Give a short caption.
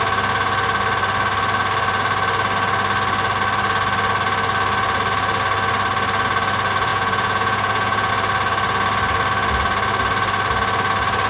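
Film projector running with a steady mechanical whir and hum.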